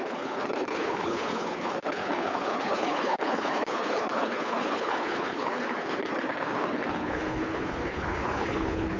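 City street traffic: a steady wash of car and road noise, with a deeper rumble coming in near the end.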